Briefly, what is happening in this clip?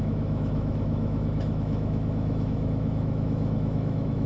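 Mercedes-Benz O 530 Citaro Facelift city bus's diesel engine running as the bus drives.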